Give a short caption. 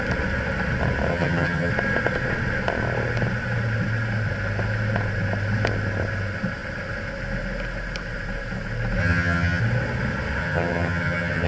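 An off-road vehicle's engine running as it drives slowly over a riverbed of loose stones, its note rising and falling. Tyres crunch and knock on the rocks throughout.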